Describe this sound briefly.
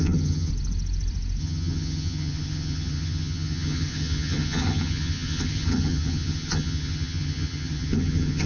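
Metal clanks and knocks of a box truck's rear cargo door being swung open and its latch set to hold it, over a steady low rumble.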